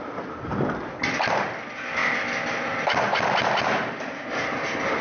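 Airsoft guns firing: a short burst of sharp snaps about a second in, then a longer string of rapid shots around three seconds in.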